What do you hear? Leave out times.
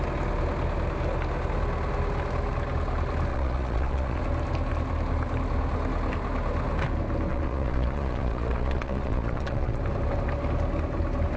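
GAZ-66 truck's engine running steadily at low speed.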